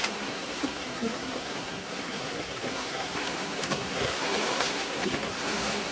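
Steady rush of water along the hulls of a Catri 24 trimaran moving fast under sail, mixed with wind buffeting the microphone.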